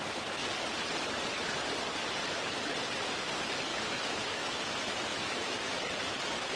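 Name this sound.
flowing water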